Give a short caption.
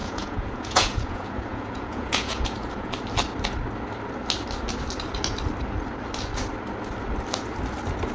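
Plastic cling film crinkling and crackling as it is pulled off ridge gourds, with a scatter of short sharp crackles over faint handling noise.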